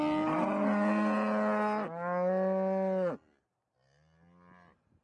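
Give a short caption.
Cattle mooing: a series of moos.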